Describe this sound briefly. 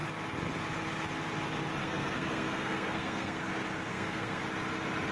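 Sonalika DI-50 RX Supreme tractor's diesel engine running steadily as the tractor is driven at road speed, with road and wind noise.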